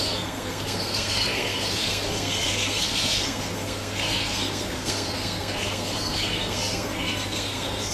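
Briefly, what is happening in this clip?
Birds chirping continuously, many short high chirps overlapping one another, over a steady low hum.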